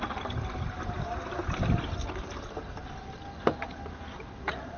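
Water poured from a plastic cup into the narrow neck of a plastic spray bottle, then the cup scooped into a bucket of water, with two sharp clicks near the end.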